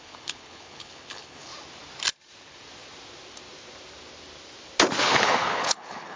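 UZKON AS13 shotgun fired once about four and a half seconds in: a loud blast with about a second of echo that breaks off abruptly. Before it there are a few small clicks.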